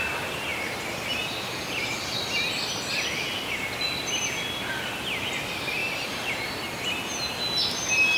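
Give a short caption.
Dense chorus of many short, high chirps, squeaks and trills, overlapping and growing busier.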